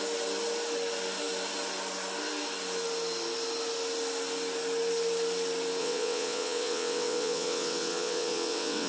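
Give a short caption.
Upright vacuum cleaner running continuously while it is pushed back and forth over carpet. It makes a steady whine with a rushing of air, and its lower hum shifts up and down in pitch with the strokes.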